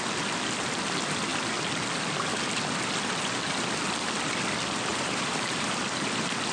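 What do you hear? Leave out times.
Steady rain: a dense, even patter of raindrops that does not let up.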